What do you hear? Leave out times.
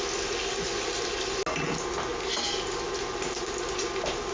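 Bacon frying in an enamelled cast-iron Dutch oven, a steady sizzle as its fat renders.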